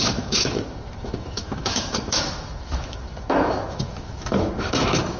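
A few faint clicks and light knocks from a hand ratchet with a T40 Torx socket backing out screws and from the plastic centre instrument panel being worked loose and lifted. The sharpest click comes about two seconds in, with softer rustling knocks near the end.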